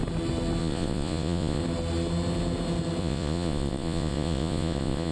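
DJI multirotor drone's motors and propellers humming steadily in flight, picked up by its onboard camera, with a stack of steady tones over rushing noise. It cuts off abruptly near the end.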